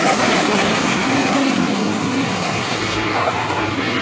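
A pack of modified race cars running at full throttle around the oval just after the green flag, their engines blending into one loud, steady drone.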